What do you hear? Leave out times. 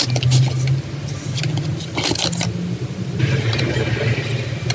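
Plastic toy construction pieces clicking and knocking together as they are handled and fitted onto an axle. The clicks are light and irregular, a few at a time.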